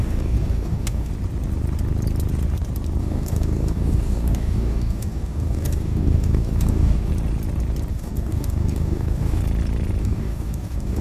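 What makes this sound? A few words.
cat purring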